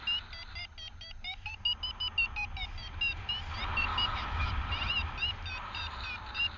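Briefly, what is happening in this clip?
Paragliding variometer beeping rapidly, the pitch of its beeps swelling and sinking as the climb rate changes: the glider is climbing in lift. Steady wind rumble on the microphone underneath.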